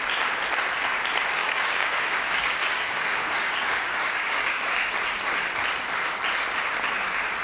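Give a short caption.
Audience applauding, starting suddenly as the poem ends and holding steady throughout.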